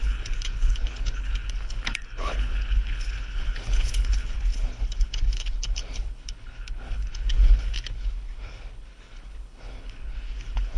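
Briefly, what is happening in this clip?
Mountain bike descending a rough dirt forest trail, heard from a helmet-mounted camera: wind rumbling on the microphone under the hiss of the tyres, with frequent clicks and rattles from the bike over the ground.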